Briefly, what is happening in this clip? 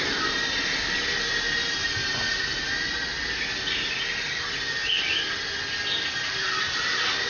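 Team BlackSheep Tiny Whoop Nano micro FPV quadcopter in flight, its tiny motors and ducted props making a steady high whine that wavers a little in pitch as the throttle changes.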